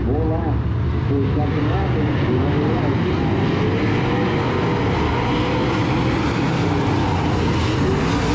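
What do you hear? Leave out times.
A field of DIRTcar UMP Modified dirt-track race cars at speed: many V8 engines running at once, their pitches rising and falling over one another as they rev through the turns, loud and continuous.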